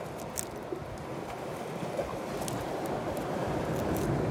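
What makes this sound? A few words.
waves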